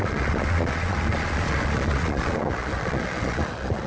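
A vehicle running as it drives along, with wind buffeting the microphone and scattered light rattles and knocks.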